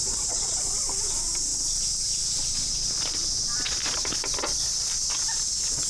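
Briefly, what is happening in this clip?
Outdoor animal ambience.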